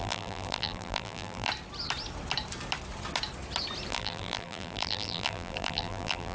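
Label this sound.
practice pad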